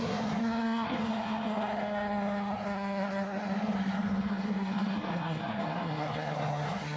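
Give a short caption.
Classic Japanese saloon race cars' engines running hard as several cars go by on the circuit, their overlapping engine notes falling in pitch as each passes. The sound holds loud and steady.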